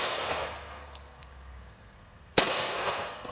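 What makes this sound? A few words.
pistol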